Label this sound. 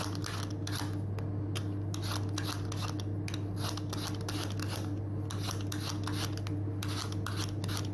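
vegetable peeler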